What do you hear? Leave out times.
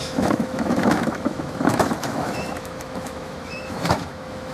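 Rear-loader garbage truck running at a standstill with a steady hum, while a wheelie bin is handled at its hopper.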